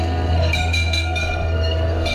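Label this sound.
fire engine bell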